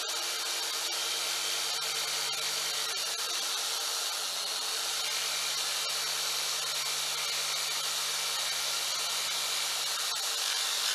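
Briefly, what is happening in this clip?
Jigsaw fitted with a scroll blade starting up and cutting steadily through half-inch MDF along the curves of a letter.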